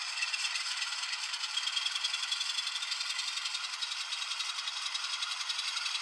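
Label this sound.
model train sound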